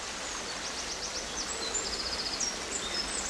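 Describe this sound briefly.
Outdoor field ambience.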